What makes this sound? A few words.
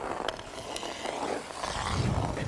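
ice skates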